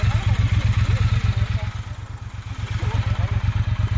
the sound of riding on a bonneville speedmaster motorcycle, such wind